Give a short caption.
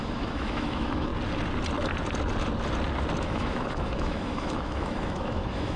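Mountain bike riding a dirt trail: steady wind on the microphone over the rumble of the tyres, with scattered sharp clicks and rattles from the bike.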